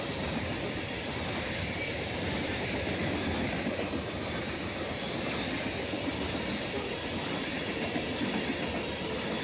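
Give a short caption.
Freight cars of a long mixed manifest train, tank cars and open-top cars, rolling past at speed: a loud, steady rumble with wheel clatter over the rails.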